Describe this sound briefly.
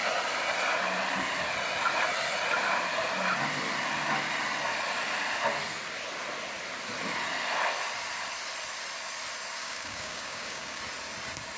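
Pressure washer spraying the hull of a boat hanging in a travel hoist, a steady loud hiss, to clear off oysters, mussels and seaweed before antifouling.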